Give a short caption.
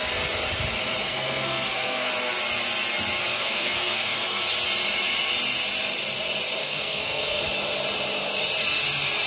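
Steel putty knife scraping and spreading wall filler across a rough concrete wall, a continuous rasping rub over a steady hiss.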